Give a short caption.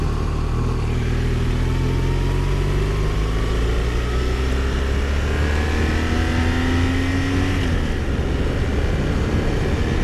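BMW R1200RS boxer-twin engine running under way, heard from the rider's seat over wind and tyre noise.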